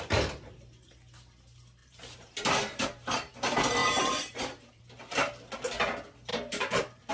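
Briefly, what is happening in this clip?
Pots, pans and metal utensils being handled and knocked together, a string of uneven clanks and clinks.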